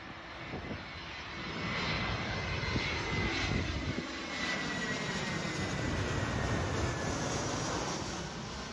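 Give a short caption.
Twin-engine jet airliner on approach with its landing gear down, flying low overhead.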